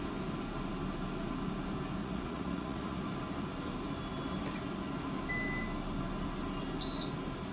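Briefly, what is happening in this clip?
Remi R-8C BL benchtop centrifuge spinning steadily at 4500 RPM, a steady hum.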